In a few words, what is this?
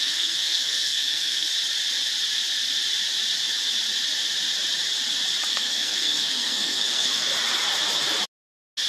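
insects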